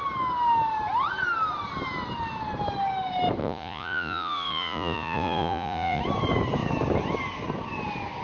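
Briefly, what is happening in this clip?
An emergency vehicle's siren sounds over and over.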